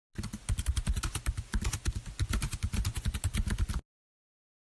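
Rapid keyboard typing clicks, about eight a second, stopping about four seconds in.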